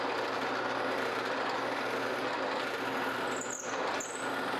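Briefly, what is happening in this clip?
Drill press running and boring into a laminated wood propeller blank, with a couple of brief high squeals.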